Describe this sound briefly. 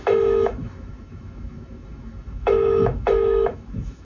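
British telephone ringback tone heard through a mobile phone's speaker.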